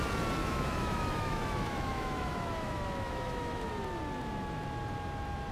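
Jet engine running, several high whining tones slowly falling in pitch over a steady rush of noise, one tone sliding down steeply about four seconds in while the overall level eases off slightly.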